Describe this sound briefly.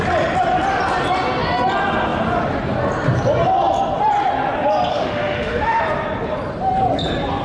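Basketball game in a gymnasium: a ball dribbling on the hardwood court, with short sneaker squeaks and the voices of players and crowd echoing through the hall.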